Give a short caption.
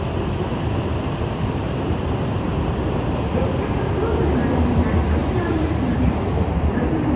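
E8 series Shinkansen train pulling away from a standstill and picking up speed, its running noise growing steadily louder as the cars roll past.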